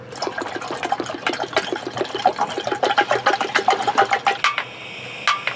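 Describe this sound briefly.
Dogs eating kibble from steel bowls, with faint clicks.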